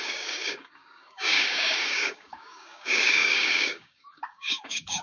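Broody turkey hens sitting on eggs hissing three times, each hiss about a second long: the defensive hiss of a sitting hen when approached. About four and a half seconds in, a fast rattling turkey call begins.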